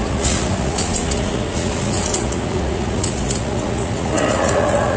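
Knife cutting a peeled raw potato into long strips: a scatter of faint, crisp little cuts and clicks.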